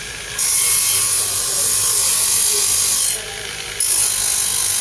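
Bench buffer running with its yellow buffing wheel, a steel blade held against it: a steady motor hum under a loud rubbing hiss. The hiss falls away for about half a second near the start and again about three and a half seconds in, as the blade comes off the wheel.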